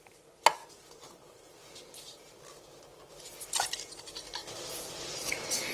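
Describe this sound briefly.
Small lidded aluminium tins of solvent being handled and shaken by gloved hands.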